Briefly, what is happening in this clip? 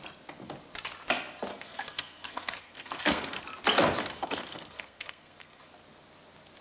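Irregular hollow thunks and knocks of store mannequins being handled and bumped against one another, with several louder clusters of knocks spread through the stretch.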